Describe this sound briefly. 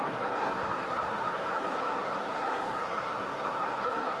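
A motor-driven 1.5 kg rotor spinning down from about 900 RPM after its power is reduced. Its steady mechanical whirr grows gradually quieter as it coasts.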